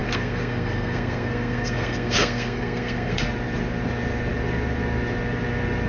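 Steady electrical hum, with a few light clicks and one short rustle about two seconds in as a small dog on a leash noses along a leather couch.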